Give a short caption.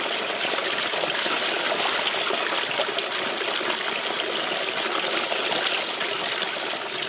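Water pouring steadily from an open tap pipe into a brimming metal basin, splashing and spilling over its rim.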